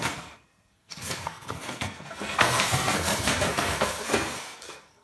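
Paper bag crinkling and scraping across a wooden floor as a cat inside it scoots around, in bursts: a short one near the start, a long loud stretch from about a second in, and another short burst near the end.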